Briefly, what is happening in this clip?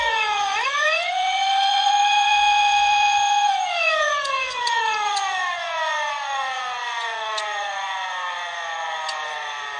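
A siren: its pitch drops, climbs back up and holds.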